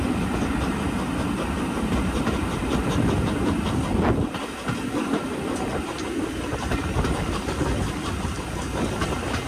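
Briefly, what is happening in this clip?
Steam-hauled passenger train running, its carriage wheels clattering steadily over the rails, heard from an open carriage window.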